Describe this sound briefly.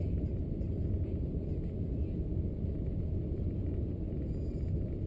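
Steady low rumble inside the cabin of an Airbus A380-861 taxiing onto the runway, its four Engine Alliance GP7200 turbofans running evenly with no spool-up.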